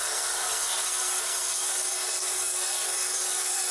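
Stihl battery-powered chainsaw running steadily, with a constant electric motor whine, as its chain makes a very light, shallow detailing cut into a dry log.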